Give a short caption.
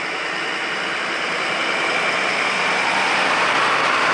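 Mercedes-Benz fire engine driving slowly closer on a wet road: its diesel engine running under the hiss of tyres on wet asphalt, growing steadily louder as it nears.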